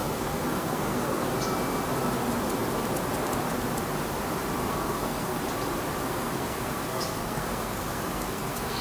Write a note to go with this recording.
Outside on balcony, apartment complex, handheld size zoom recorder on portable tripod, clean sock over stereo microphones